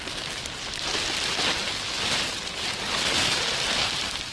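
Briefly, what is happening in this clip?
Rain fly fabric of a Naturehike Mongar 2 tent rustling and swishing as it is handled and spread over the tent, in uneven strokes with a few louder ones.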